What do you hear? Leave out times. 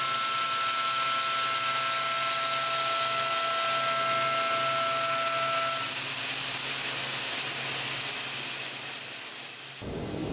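DN Solutions DNM 5700L CNC mill cutting aluminum soft jaws with an end mill: a steady cutting whine over a constant hiss of coolant spray.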